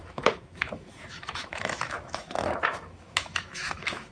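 Paper and books being handled: irregular rustles and light taps of paper sheets and book covers.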